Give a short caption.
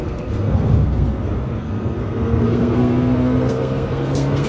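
SEAT Ibiza TDI's turbodiesel engine running as the car is driven round a track, heard from inside the cabin along with tyre and road noise.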